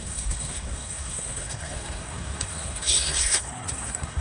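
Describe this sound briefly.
A Traxxas TRX-4M 1/18-scale RC crawler picking its way over tree roots and moss. There are three brief bursts of scrabbling and rustling from its tyres and body.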